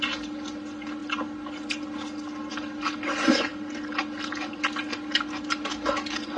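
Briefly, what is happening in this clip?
Close-miked chewing and mouth sounds from eating braised food: many short wet clicks and smacks, over a steady low hum.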